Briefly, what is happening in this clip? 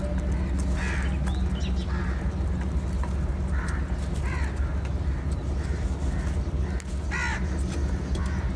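Crows cawing.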